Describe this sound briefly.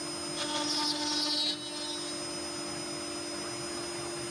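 greenBull CNC router's spindle running with a steady whine while its bit cuts through a fibreboard sheet.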